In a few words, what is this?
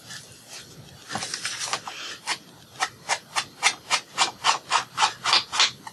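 ink blending tool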